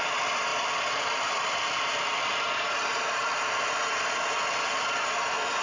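Plumber's gas torch flame hissing steadily while it heats a copper pipe joint for soldering.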